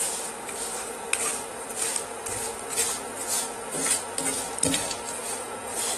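Wooden spatula stirring and scraping a dry, crumbly mix of crushed peanuts and powdered sugar around a non-stick pan. Faint, rhythmic strokes about twice a second, with one louder knock about five seconds in.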